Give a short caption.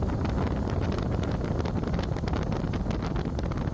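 Wind buffeting the microphone of a moving vehicle, with road and vehicle noise in a steady low rush.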